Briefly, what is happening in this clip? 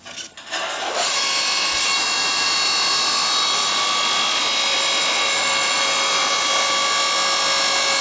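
Electric hydraulic log splitter running with no log in it: the motor and pump whine steadily with several constant tones while the ram slowly pushes the block toward the wedge.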